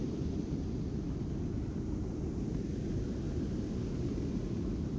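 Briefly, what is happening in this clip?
Steady low roar of water pouring over the Barton Dam spillway on the Huron River, strongest in its deep rumble, with no pauses or gusts.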